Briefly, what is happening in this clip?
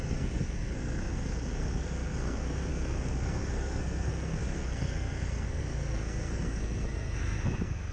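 Trail motorcycle's engine running steadily while being ridden along a rough dirt track, with a heavy low rumble throughout.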